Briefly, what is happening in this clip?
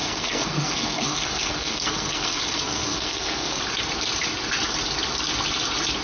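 Kitchen faucet running into the sink while hands are washed under the stream, with small clicks and splashes.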